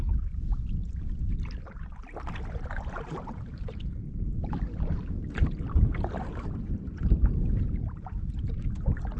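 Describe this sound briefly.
Water lapping and splashing around a canoe on a lake, with wind buffeting the microphone in an uneven low rumble.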